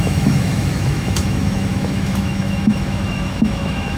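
Steady mechanical hum inside a Boeing 747-400 freighter's main cargo deck, with a constant low tone and faint high steady tones, from the parked aircraft's running systems. A few dull thuds of footsteps on the deck floor come near the end, the loudest about three and a half seconds in.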